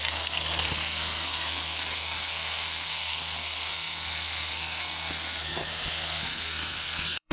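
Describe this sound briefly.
Railway track vacuum-cleaning machine running: a steady deep hum under a broad rushing noise.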